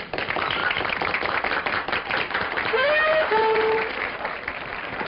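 Crowd applauding and cheering, with one voice calling out about three seconds in.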